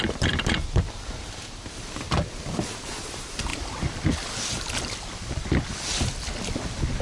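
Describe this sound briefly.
Rowing an inflatable PVC boat.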